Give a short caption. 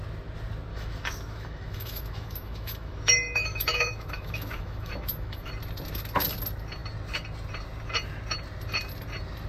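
Steel chain links and a shackle clinking and rattling as they are handled and rigged, in scattered short clinks. Under them a heavy truck engine runs steadily.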